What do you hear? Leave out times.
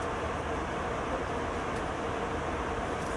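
Steady cabin noise of a jet airliner in cruise: an even rush of air and engine noise with a faint steady hum running through it.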